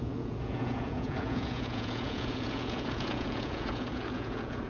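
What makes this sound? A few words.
dog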